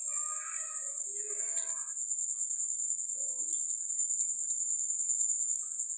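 Crickets chirping in a steady, high-pitched, fast-pulsing drone.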